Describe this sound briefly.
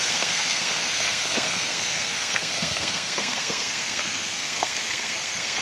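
Steady hiss of heavy rain and water running down a rocky mountainside.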